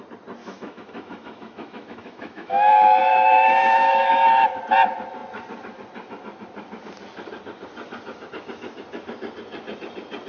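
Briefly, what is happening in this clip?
Steam locomotive approaching under power, its exhaust beating in a fast steady rhythm that slowly grows louder.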